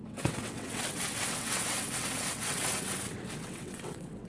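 Catnip pouch crinkling and rustling as it is handled, fading away near the end.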